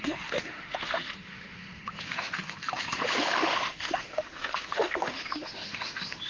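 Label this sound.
kayak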